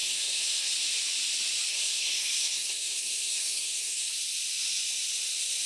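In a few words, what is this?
hiss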